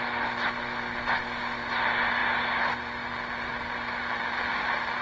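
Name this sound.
ambient drone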